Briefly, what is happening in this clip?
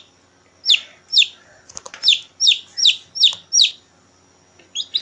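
Chicken chick peeping loud and shrill.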